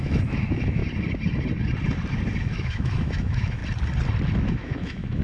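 Wind buffeting the microphone in a steady low rumble, over the whir of a spinning reel being cranked to reel in a hooked fish.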